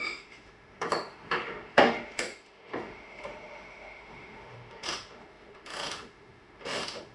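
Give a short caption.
Sharp metal clicks and knocks as a spark plug thread-repair tool is handled at a mower engine's stripped spark plug hole.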